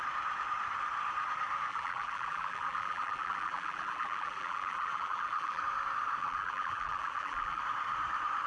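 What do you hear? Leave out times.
HO-scale model 600 class train running along the track, heard from a camera riding on it: a steady whine from its electric motor and running gear.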